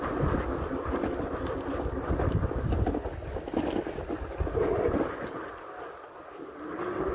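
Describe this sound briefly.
Wind rumbling on the microphone while a fat-tire electric bike rolls over loose desert ground, with a few knocks and rattles.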